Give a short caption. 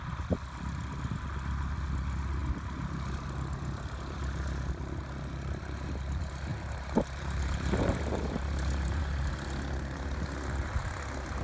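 Continental O-200 four-cylinder engine and propeller of a 1963 Cessna 150 running at low taxi power, a steady low drone.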